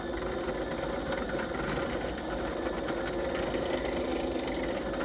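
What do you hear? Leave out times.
Benchtop drill press running with a steady hum while a thin bit bores a small blade-entry hole at an angle through wood for a scroll-saw cut.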